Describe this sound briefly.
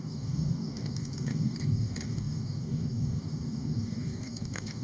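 Steady outdoor background noise: a low rumble with a constant high-pitched hum above it and scattered faint clicks.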